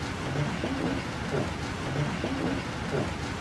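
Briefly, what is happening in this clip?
Hard rain falling steadily: an even hiss of rain on surfaces.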